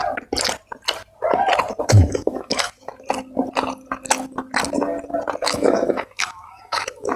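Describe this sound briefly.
Close-miked chewing and crunching of a meal eaten by hand: shredded chicken and rice, with crisp bites of raw long bean, as irregular wet crunches and smacks.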